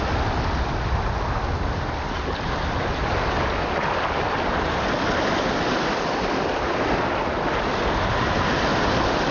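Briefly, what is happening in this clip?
Surf washing in and out over a rocky shoreline, the sea not rough, with wind rumbling on the microphone.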